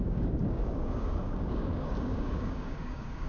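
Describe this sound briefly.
Wind buffeting the microphone of a camera carried on a moving bicycle: a steady, rumbling rush.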